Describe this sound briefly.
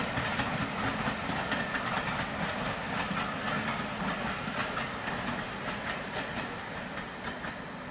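Steam-hauled passenger train passing across the valley.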